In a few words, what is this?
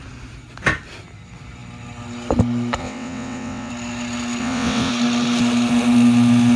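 ceiling fan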